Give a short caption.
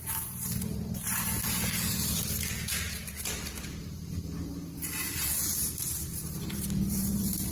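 Masking tape being peeled off a freshly painted motorcycle fuel tank to uncover the airbrushed pattern.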